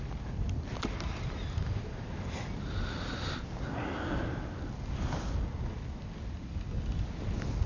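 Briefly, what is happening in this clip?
Low, steady rumble of wind outdoors on open water.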